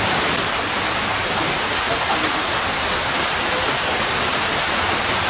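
Steady, even rush of water from the waterfalls and creek in a rocky gorge.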